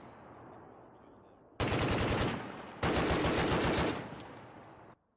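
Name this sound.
machine gun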